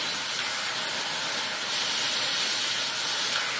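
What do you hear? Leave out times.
MultiPro LCM 2500 laser cutting machine cutting sheet metal, a steady hiss with only small rises and dips in level.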